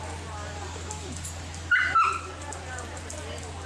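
A dog gives two short, high yips about a third of a second apart, over faint background chatter.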